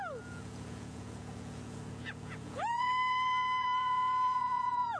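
A person screaming in long, high, steady held notes: one slides down in pitch and stops right at the start, and another rises about three seconds in, holds for a couple of seconds and slides down again near the end. Underneath runs the steady drone of the towing motorboat and the rush of its wake.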